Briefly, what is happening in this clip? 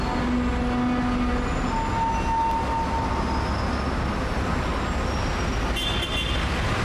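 City street traffic.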